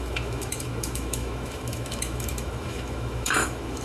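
Small clicks and scrapes of a metal pry tool on a plastic clock housing as its projector lens is worked loose, with one louder plastic snap about three and a half seconds in as the piece gives. A steady low hum runs underneath.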